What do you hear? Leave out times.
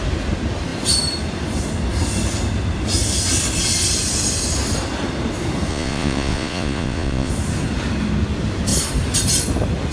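Intermodal freight train of highway trailers on flatcars rolling past close by.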